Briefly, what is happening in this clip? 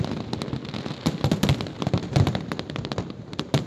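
Aerial firework shells bursting in a rapid, continuous run of sharp bangs, one after another with no pause.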